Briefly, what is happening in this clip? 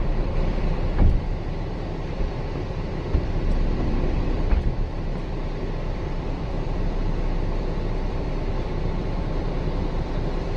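Heavy truck's diesel engine idling steadily, heard from inside the cab.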